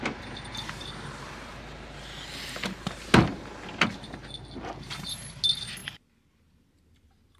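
A van's driver door being unlocked and opened: keys jangling, scattered clicks of the handle and latch, and one loud clunk about three and a half seconds in. The sound cuts off abruptly about six seconds in.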